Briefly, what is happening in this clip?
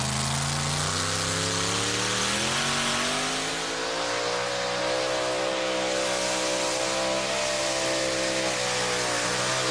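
Supercharged V8 of a super modified two-wheel-drive pulling truck at full throttle, dragging the weight sled down a dirt track.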